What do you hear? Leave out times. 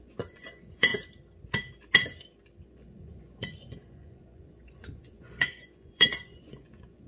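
Metal fork clinking and scraping against a ceramic bowl in irregular clusters of sharp taps, with soft chewing in between.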